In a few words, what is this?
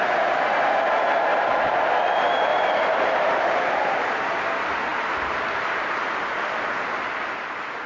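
applause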